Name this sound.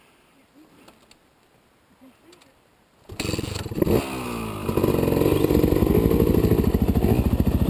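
motorcycle engine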